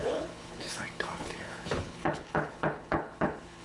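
Five quick knocks on a closed interior door, about three a second, from someone locked out on the other side.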